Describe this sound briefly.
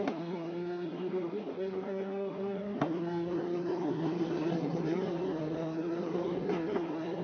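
Several Cupra Leon Competición TCR race cars with 340 hp 2.0-litre turbocharged four-cylinder TSI engines accelerate hard on track, their engine notes climbing and dropping as they shift through the sequential gearbox.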